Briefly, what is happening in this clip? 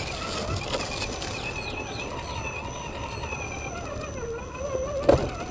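Electric motor of an Axial Jeep Wrangler RC crawler whining as it drives over rough dirt, its pitch rising and falling with the throttle.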